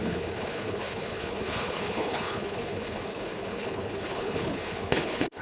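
A few sharp knocks and clinks of kitchen utensils over a steady background hum, with the sound cutting out for an instant about five seconds in.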